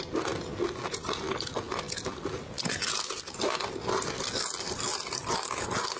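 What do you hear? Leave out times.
Close-miked eating: continuous chewing and crunching of food.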